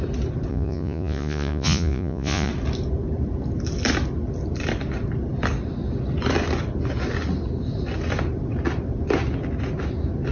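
Fresh jalapeño peppers being bitten and chewed: faint mouth chewing with a few sharp crunches scattered through.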